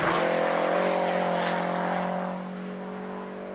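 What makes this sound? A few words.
rally car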